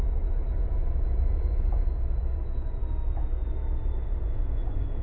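Freightliner Class 66 diesel locomotive 66522, its EMD two-stroke V12 engine running with a steady low rumble as it creeps forward at walking pace. A thin high whine rises a little and then falls away over its running.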